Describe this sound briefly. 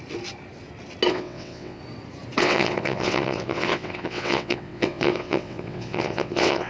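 Plastic clothespins clattering against a tin milk can and a plastic drum lid.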